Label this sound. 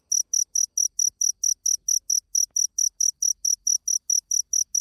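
cricket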